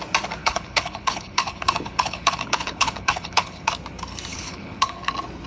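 A stirring stick knocking and scraping against the sides of a cup while mixing two-part polyurethane resin with glitter, about four clicks a second, with a short pause about three and a half seconds in.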